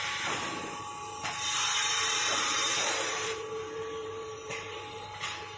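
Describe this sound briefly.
Pulp egg tray forming machine running with a steady hum and two held tones.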